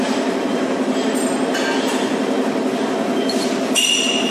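Metal lathe running with a steady mechanical drone, the workpiece spinning in a four-jaw chuck. A sharp metallic clink rings out about four seconds in, as the operator's hand works the tool post.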